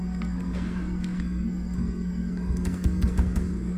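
Computer keyboard keys typed in a scattering of light clicks, over a steady low hum.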